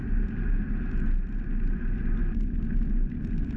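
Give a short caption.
Steady low rumble of a velomobile rolling along an asphalt road at speed: tyre noise and wind buffeting the microphone.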